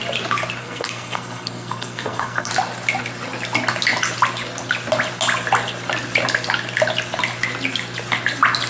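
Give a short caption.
Liquid soap batter of oil and caustic soda being stirred briskly with a plastic spoon in a plastic bowl: continuous sloshing and swishing with irregular sharp clicks of the spoon against the bowl. The stirring is working in baking soda that has gone lumpy.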